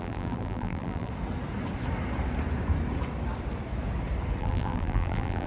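Street traffic running steadily, heard as a low rumble.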